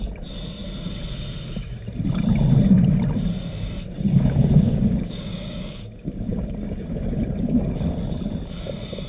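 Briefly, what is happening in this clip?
Scuba diver breathing through a regulator underwater.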